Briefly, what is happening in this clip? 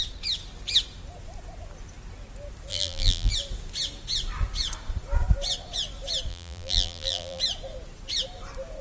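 Birds calling.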